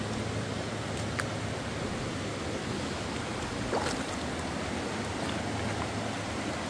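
Shallow stream running over rocks, a steady even rush of water, with a few light clicks, one a little louder about three and a half seconds in.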